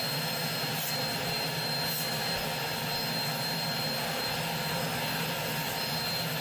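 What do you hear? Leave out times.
Carpet-cleaning extractor running steadily, its vacuum pulling air and water through a floor wand worked over a wool rug.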